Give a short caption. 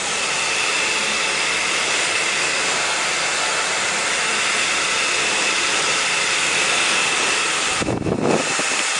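Handheld hair dryer blowing steadily, a loud rush of air with a faint high whine, as it dries wet hair through a vent brush.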